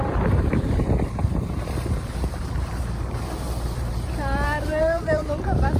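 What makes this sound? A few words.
motorboat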